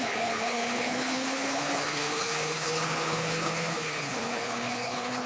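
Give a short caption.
Trabant P60 rally car's two-stroke two-cylinder engine revving hard under acceleration.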